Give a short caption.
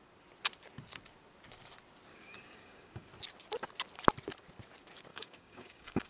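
Apples being set down on a wooden tabletop and handled.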